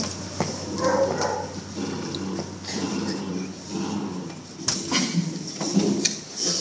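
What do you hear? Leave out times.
Puppy searching along a row of wooden scent boxes: scattered light taps and knocks. Quiet voices murmur now and then.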